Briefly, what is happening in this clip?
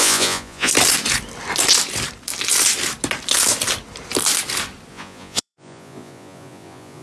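Slime being pressed and worked by hand.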